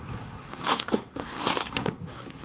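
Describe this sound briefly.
Slime and squishy toys squeezed and kneaded by hand, giving rapid crackling, popping and crinkling sounds.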